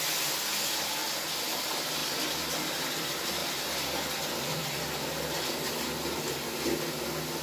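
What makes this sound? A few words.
water tap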